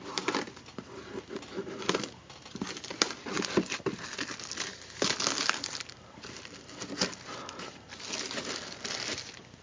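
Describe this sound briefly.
Plastic shrink-wrap being peeled and torn off a sealed retail box, crinkling and crackling in irregular bursts.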